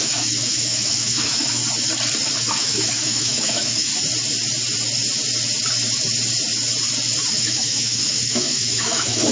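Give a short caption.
Tap water running steadily into a pan while blanched crown daisy greens are rinsed in cold water.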